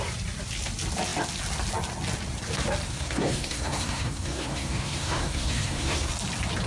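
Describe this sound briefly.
Water from a garden hose.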